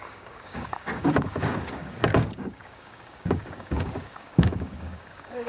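Kayak paddle dipping and splashing in creek water: about six short, irregular strokes.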